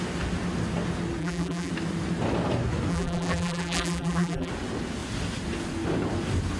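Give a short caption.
Onboard noise of the maxi trimaran Edmond de Rothschild at sea.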